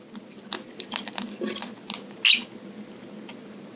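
A lovebird picking through a plastic bowl of sprouts and seed, making a scattering of short, faint clicks and rustles with its beak and feet against the bowl and food.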